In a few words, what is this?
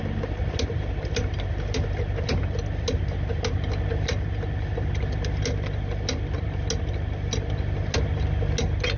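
lug wrench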